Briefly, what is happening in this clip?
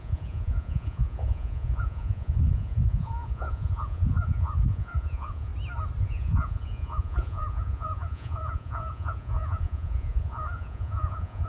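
A flock of birds calling over and over, many short honk-like calls close together, with a steady low rumble underneath.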